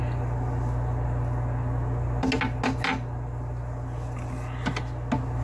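Sharp clicks and clacks of small hard objects being handled and set down, in a quick cluster about two and a half to three seconds in and again near the end, the last one with a dull thump, over a steady low hum.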